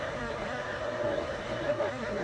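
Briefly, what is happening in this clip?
Electric ducted fan of a 50mm EDF model jet whining at a near-constant pitch over a steady hiss, heard from on board the plane.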